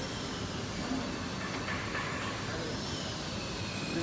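Steady machinery hum and hiss of a factory hall, with a faint high-pitched whine drifting slightly in pitch.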